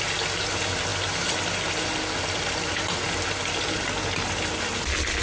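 Marinated chicken pieces sizzling in hot sunflower oil in a frying pan over high heat: a steady hiss with a few faint crackles.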